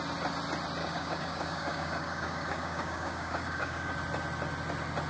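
Komatsu D85EX-15EO bulldozer's diesel engine idling steadily.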